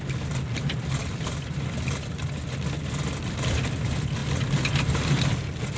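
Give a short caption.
Engine and road noise of a moving vehicle, heard from inside the cabin: a steady low drone with occasional rattles and knocks.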